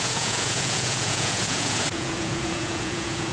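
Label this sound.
rain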